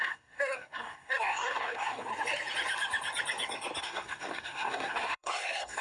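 People's voices in short bursts, then a dense, busy run of sound that cuts off abruptly about five seconds in, followed by a short pitched sound.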